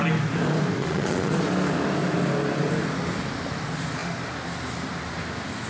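A steady low mechanical hum, loudest at the start and slowly fading, with a brief voice at the very start.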